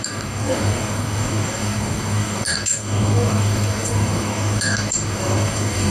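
A ceramic soup spoon clinks against a ceramic bowl while stirring lemon juice and melted butter. There are two pairs of light clinks, one near the middle and one about three-quarters through.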